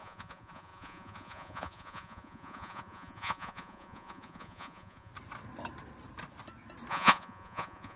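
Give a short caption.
Plastic portable collapsible toilet being handled while its lid is worked at: scattered clicks, taps and scrapes of hard plastic, with a few sharper knocks.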